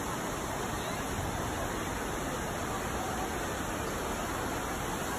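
Steady, loud rush of water pumped in a thin sheet up the slope of an indoor sheet-wave surf simulator.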